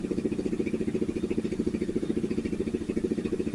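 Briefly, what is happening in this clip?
A steady low machine hum that holds the same pitch throughout, with a few faint light clicks.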